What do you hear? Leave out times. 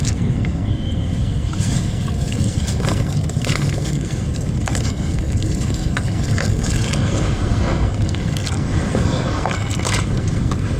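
Hands squeezing and crumbling lumps of dry sand into a basin of water, and swishing the water: wet sloshing with many small crunches and crackles, over a steady low rumble.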